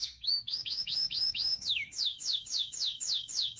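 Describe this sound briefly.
Domestic canary singing loudly in rapid rolls.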